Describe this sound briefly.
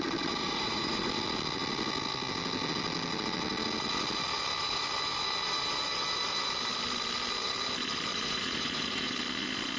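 Video soundtrack slowed down to an extreme degree, smeared into a steady drone of many held tones that sounds like an engine hum.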